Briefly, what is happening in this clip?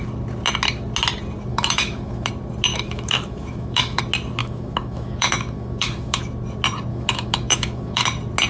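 A metal utensil clinking and tapping irregularly against the inside of a glass mason jar as lemongrass blades are pushed down under the oil, with a few short pauses. A faint low hum runs underneath.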